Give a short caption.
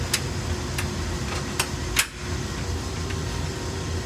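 Steady low hum of a rooftop HVAC unit running.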